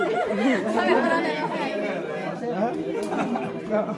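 Several people's voices talking over one another in a steady chatter, with no single clear voice.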